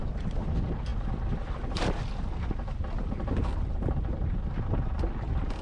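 Steady low wind rumble on the microphone aboard a small open boat, with a single sharp knock about two seconds in.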